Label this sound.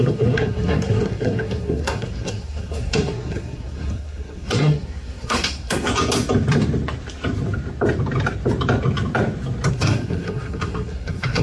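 parts handling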